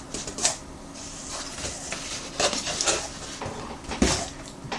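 Cardboard shipping box being handled and opened: flaps and packing paper rustling in short bursts, with a dull thump about four seconds in.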